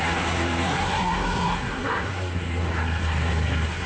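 A motor vehicle's engine running close by, a low rumble that dies away just before the end, with voices over it.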